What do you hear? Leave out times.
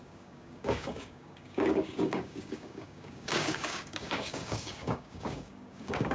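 Handling noise from gift boxes and packaging being moved and rummaged through.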